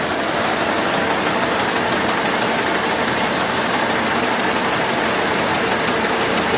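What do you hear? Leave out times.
Factory machinery running steadily: an even, unchanging noise with faint steady hum tones underneath.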